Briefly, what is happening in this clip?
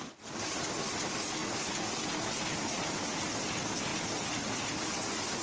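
Heidelberg GTO sheet-fed offset press running, its feeder and rollers clattering in a fast, even machine rhythm.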